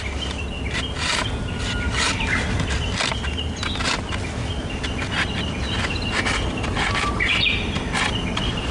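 Outdoor ambience of chirping insects and birds, with scattered short, sharp clicks throughout.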